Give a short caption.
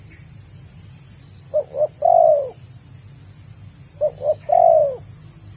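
Spotted dove cooing.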